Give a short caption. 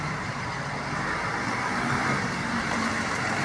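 Steady road traffic noise.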